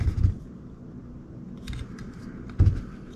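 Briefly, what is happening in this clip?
Scattered plastic clicks and knocks from an action camera and its mini tripod mount being adjusted by hand.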